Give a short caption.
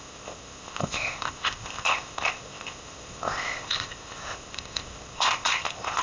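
A plastic bag crinkling and rustling in irregular bursts as a small child handles it and reaches into it.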